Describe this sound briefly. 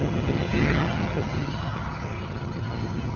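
Radio-controlled model aircraft engine running as it flies overhead.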